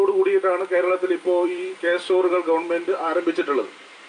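A man giving a speech into a handheld microphone.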